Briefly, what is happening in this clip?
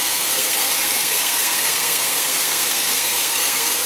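Sawmill band saw cutting lengthwise through a large wooden block: a steady, high hissing sawing noise from the blade in the wood and the running machine.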